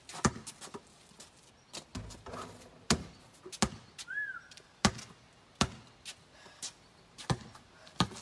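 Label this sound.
basketball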